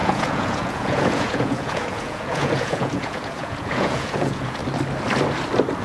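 Wind buffeting the microphone over the water sounds of a rowing shell's crew stroking along, oars working the water.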